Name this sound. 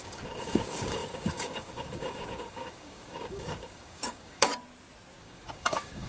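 pouring water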